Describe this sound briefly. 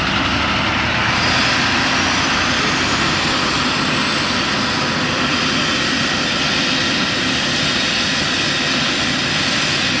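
Eurocopter EC135 helicopter running on the ground with its rotors turning: a steady turbine whine and rotor noise.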